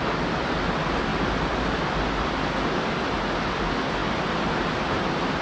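Steady rush of flowing river water, an even hiss without pause.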